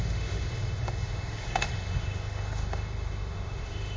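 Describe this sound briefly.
Low rumble of road traffic.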